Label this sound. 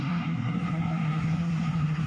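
excavator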